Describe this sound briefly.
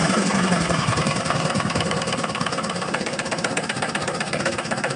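Yanmar TF65H-di single-cylinder diesel engine running steadily with an even, rapid firing beat.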